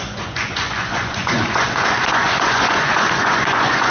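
Audience applauding: a few scattered claps at first, building to dense, steady clapping about one and a half seconds in.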